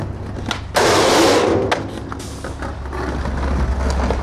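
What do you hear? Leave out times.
Raw street skateboarding sound: a few sharp board clacks.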